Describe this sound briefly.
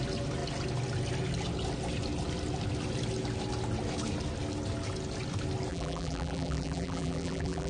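Water pouring steadily from a water tank's drain pipe and splashing onto a concrete floor as the tank empties through its opened bottom valve.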